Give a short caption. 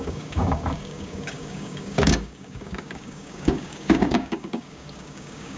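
Hand tools knocking and clunking as they are handled in a plastic tub, several separate knocks.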